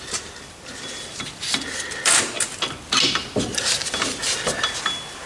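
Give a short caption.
Hand ratchet wrench with an extension clicking in short, uneven runs as a rear wheel-bearing mounting bolt is run in, with the odd clink of metal tools.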